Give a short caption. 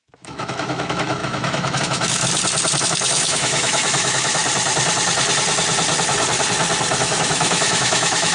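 Bench drill spinning a drum sander attachment against the curved inner edge of a wooden workpiece. The motor's steady hum comes with an even hiss of abrasive on wood.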